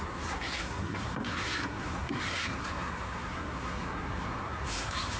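A few brief, faint rustles and rubs scattered over several seconds as black plastic sheeting is spread and handled under a wooden table.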